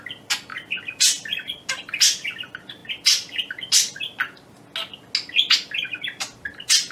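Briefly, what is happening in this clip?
Budgerigar chirping.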